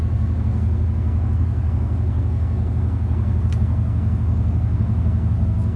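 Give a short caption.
Steady low machine hum that does not change.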